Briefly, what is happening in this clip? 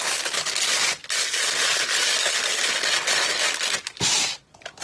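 Clear plastic piping bag crinkling as it is handled and folded, in irregular bursts with a few short pauses.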